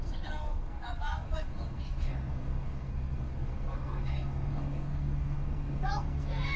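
Steady low road and engine rumble inside a motorhome cab cruising on a highway, with a steady hum joining about one and a half seconds in. High-pitched voices sound over it, with a rising-and-falling call near the end.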